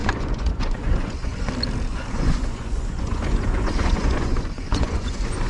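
Wind buffeting the microphone with a steady low rumble, over the rolling noise of a mountain bike on a trail, with a few sharp clicks and rattles.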